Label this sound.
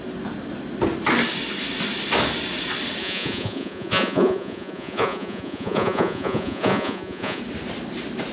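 water tap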